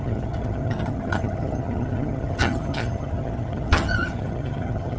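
Ship's deck ambience: a steady low rumble with a faint steady hum, a few light knocks, and a short wavering high tone just after three and a half seconds in.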